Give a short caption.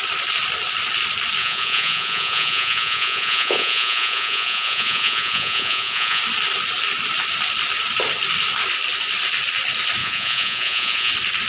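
Steady rain falling on a wet tiled courtyard and trees, with rainwater pouring off a roof edge and splashing onto the ground.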